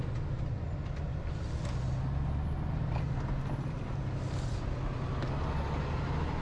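Semi-truck's diesel engine running steadily under way, with road noise, heard from inside the cab.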